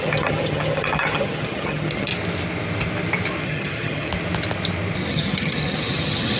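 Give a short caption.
Strands of chickpea-flour dough deep-frying in hot oil: a steady sizzle with sharp crackles and pops.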